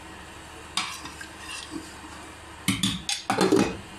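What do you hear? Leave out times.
Scattered clinks and knocks of a stainless steel pot, its glass lid and a metal utensil being handled on a stove top.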